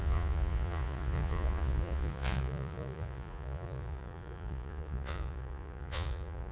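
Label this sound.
clicks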